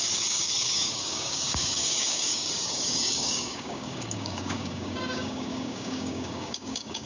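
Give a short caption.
Metal-on-metal clinks of a tractor engine's crankshaft main bearing caps and hand tools being handled on the engine block.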